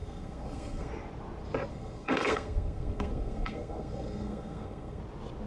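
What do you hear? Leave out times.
A few sharp clicks and knocks of small objects being handled on a tabletop.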